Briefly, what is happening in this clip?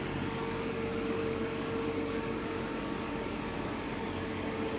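A vehicle engine running steadily at idle.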